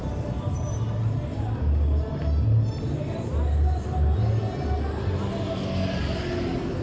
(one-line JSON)
{"title": "Cl., Medellín, Antioquia, Colombia - Salida de un Bar", "date": "2021-11-08 20:54:00", "description": "Información Geoespacial\n(latitud: 6.256802, longitud: -75.615816)\nBar\nDescripción\nSonido Tónico: Gente hablando, música, carros pasando\nSeñal Sonora: Bocinas de carros\nMicrófono dinámico (celular)\nAltura: 1, 75 cm\nDuración: 3:00\nLuis Miguel Henao\nDaniel Zuluaga", "latitude": "6.26", "longitude": "-75.62", "altitude": "1542", "timezone": "America/Bogota"}